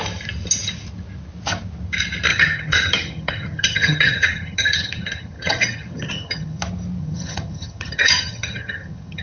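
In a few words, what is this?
glass lid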